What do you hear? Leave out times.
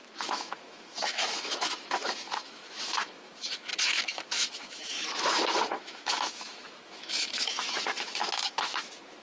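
Paper pages of a paperback coloring book being turned by hand one after another.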